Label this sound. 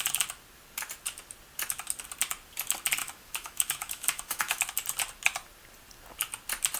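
keyboard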